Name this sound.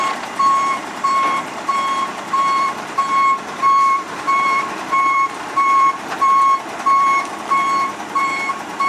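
reversing alarm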